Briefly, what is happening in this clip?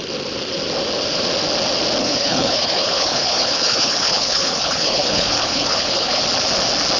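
Motorcycle engine running hard with rushing wind noise, heard from on board the moving bike.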